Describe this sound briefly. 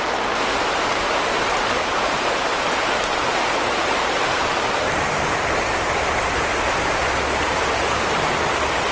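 Shallow river water rushing over rocks in small rapids: a steady, even rush of running water.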